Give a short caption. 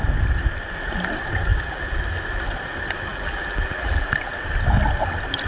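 Muffled underwater sound through a submerged camera: water rushing and sloshing in uneven low surges.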